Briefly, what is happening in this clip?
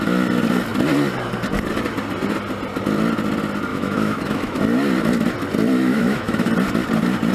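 Dirt bike engine running hard, its pitch rising and falling again and again with the throttle as the bike is ridden up a rocky wash.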